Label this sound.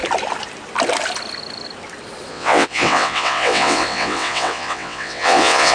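water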